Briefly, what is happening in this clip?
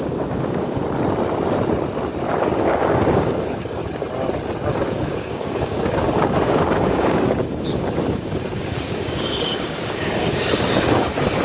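Wind rushing and buffeting over the microphone of a moving vehicle, mixed with engine and road traffic noise. The sound is a dense, uneven rumble that swells and dips throughout.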